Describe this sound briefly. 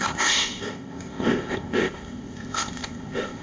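Crisp toast biscuits being bitten and chewed: irregular dry crunches and crackles, with a few longer, louder crunches spread through.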